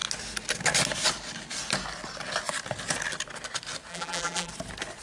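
Cardboard phone box and its clear plastic inner tray being handled: irregular rubbing and scraping with many small clicks and taps.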